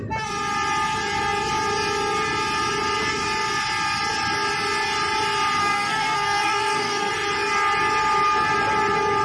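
Diesel locomotive horn blown in one long, unbroken blast that starts under half a second in and holds steady throughout.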